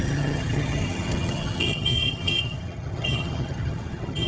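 Street traffic with a steady engine rumble and a series of short, high-pitched vehicle horn beeps: three quick toots about two seconds in, another a second later, and one more near the end.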